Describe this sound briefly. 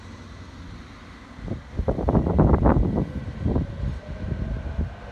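Tram and road traffic passing along a street. Early on, a pitched vehicle sound falls in pitch.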